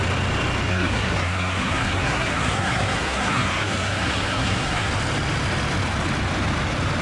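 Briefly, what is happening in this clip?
Several vintage diesel farm tractors driving past one after another at slow parade speed, their engines running steadily with a low drone.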